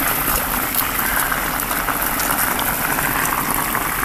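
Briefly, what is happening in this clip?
Broth bubbling steadily in a saj pan of meat and vegetables as it simmers, with faint ticks and pops.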